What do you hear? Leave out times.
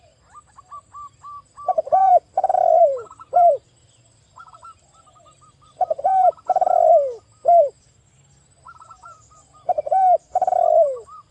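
Spotted dove and zebra dove calling together.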